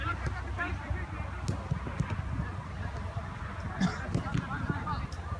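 A football being kicked during passing drills: several sharp thuds, the loudest a little past the middle, with players shouting in the distance.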